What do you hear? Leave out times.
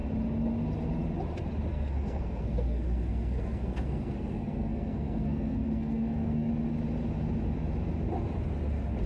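Car engine and road noise heard from inside the cabin: a steady low rumble as the car creeps along in traffic.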